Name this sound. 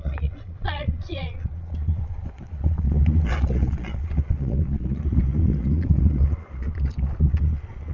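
horse hooves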